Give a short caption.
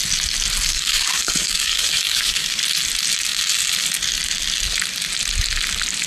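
Breakfast food frying and sizzling in a pan.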